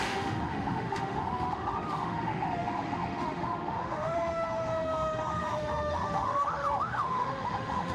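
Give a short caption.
Sirens of many antique fire trucks sounding at once: several long wails sliding slowly down in pitch, fast repeating yelps, and wails rising now and then, over a steady low engine rumble.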